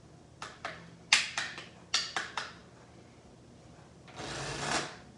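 Playing cards handled on a felt table: a quick run of sharp taps and clicks as packets are squared and set down, then a riffle shuffle, two half-packets fluttering together in one brief rush about four and a half seconds in.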